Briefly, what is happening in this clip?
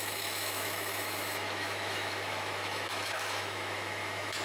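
Wood lathe running with a steady hum while a hand-held turning chisel scrapes and cuts the spinning wooden blank. Irregular louder scraping bursts come as the tool bites harder.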